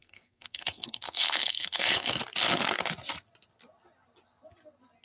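Foil wrapper of a football card pack being torn open and crinkled, a fast crackling rustle starting about half a second in and lasting roughly two and a half seconds.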